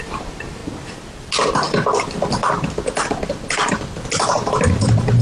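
Laptop keyboard being typed on: faint, irregular key clicks starting about a second in. A low steady hum comes in near the end.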